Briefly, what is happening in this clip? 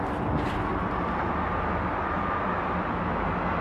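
Steady low background rumble with a faint hiss and a faint steady hum.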